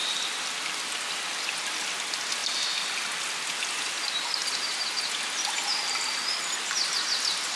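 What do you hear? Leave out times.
Steady rain and dripping water, with short, high bird calls and trills now and then.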